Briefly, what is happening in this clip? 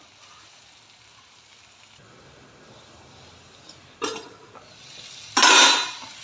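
Wooden spatula stirring and scraping a thick mushroom-and-pea curry around a stainless steel kadai over a faint sizzle.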